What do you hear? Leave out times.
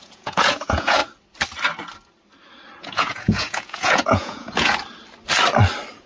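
Hand trowel scraping wet plaster mix out of a plastic bucket and pressing and smoothing it onto a masonry wall base, in irregular short scrapes and taps.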